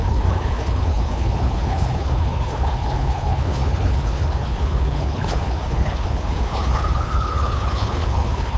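A siren wailing, its single tone slowly rising and falling, with a long rise to its highest pitch about seven seconds in, over a steady low rumble of highway traffic.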